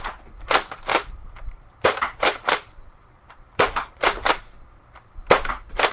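Nerf Rival Saturn pump-action foam-ball blaster being primed and fired over and over, four times in a row. Each cycle is a quick set of three sharp plastic clacks, the pump racked and the shot, coming about every 1.7 seconds.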